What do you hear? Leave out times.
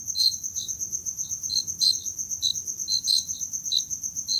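Crickets chirping.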